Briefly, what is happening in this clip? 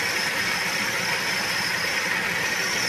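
Atlas 618 lathe running steadily while taking a light finishing cut, its carriage fed slowly along by a small electric motor turning the lead screw. A steady high-pitched whine sits over the even running noise.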